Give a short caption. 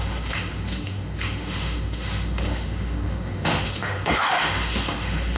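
Filleting knife working a sea bream on a plastic cutting board: scattered light clicks and taps of the blade on fish and board.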